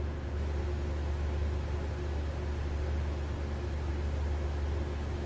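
Steady low hum with an even hiss behind it, unchanging, with no distinct events.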